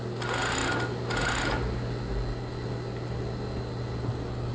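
Coverstitch machine stitching in two short runs, one about half a second in and another around one and a half seconds in, sewing down waistband elastic. A steady low hum lies under it throughout.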